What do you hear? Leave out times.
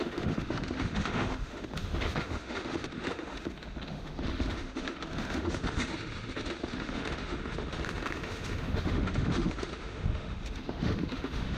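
Wind buffeting the microphone over a continuous rumble and a dense scatter of small clicks and knocks from moving along a trail.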